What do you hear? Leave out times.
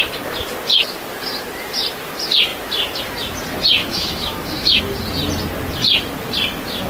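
Small birds chirping.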